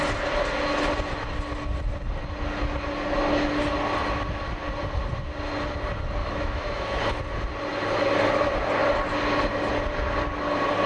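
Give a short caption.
Boeing 767-300ER's twin jet engines.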